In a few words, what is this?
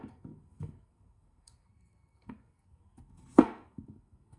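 food preparation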